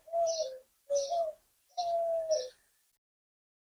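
A dove cooing: four coos in a row over about three seconds, the last one the longest, dropping in pitch at its end.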